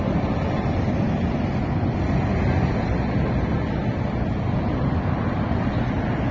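Steady city traffic noise: cars and vans passing on a busy multi-lane street.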